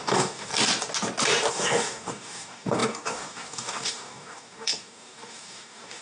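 Flaps of a large corrugated cardboard shipping box being pulled open by hand: a quick run of sharp cardboard creaks and scrapes in the first two seconds, a few more about three and five seconds in.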